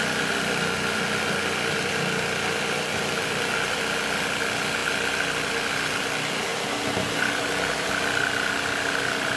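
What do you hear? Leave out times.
Handheld electric jigsaw running steadily, its blade sawing through clear acrylic sheet.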